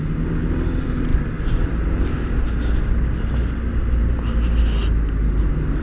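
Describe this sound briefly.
Riding on a two-wheeler in traffic: constant wind rumble on the rider's microphone with road noise.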